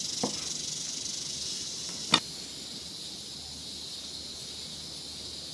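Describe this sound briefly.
A steady high hiss.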